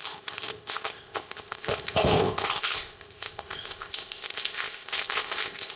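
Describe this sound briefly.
Clear plastic wrapper crinkling and tearing as it is picked open from a small eraser: a steady run of sharp crackles.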